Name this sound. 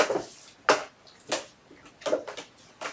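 kittens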